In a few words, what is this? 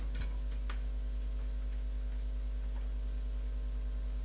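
mains hum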